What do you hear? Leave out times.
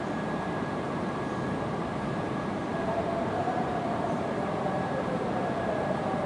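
E6 series Shinkansen train standing at the platform, its onboard equipment humming steadily with a thin, constant high whine over the noise.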